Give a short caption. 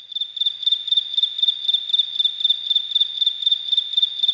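Cricket chirping.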